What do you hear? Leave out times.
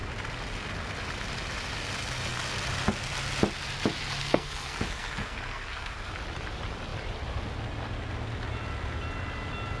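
Street traffic on a slushy road: a hiss of tyres through wet snow swells and fades as a vehicle passes.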